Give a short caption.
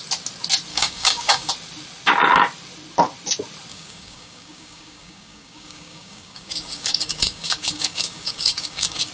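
Carrot and zucchini strips sizzling in a frying pan, with a fork clicking and scraping against the pan as they are stirred.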